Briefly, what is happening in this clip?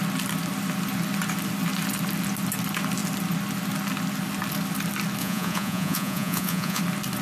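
Butterflied sun-dried snakeskin gourami deep-frying in a pot of hot oil, sizzling and crackling steadily with a few sharper clicks and pops.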